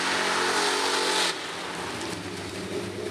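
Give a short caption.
Mud bog truck's engine idling and revving in short bursts.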